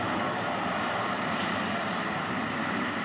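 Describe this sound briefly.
Several motocross bikes racing on a dirt track, their engines revving and droning together without a break.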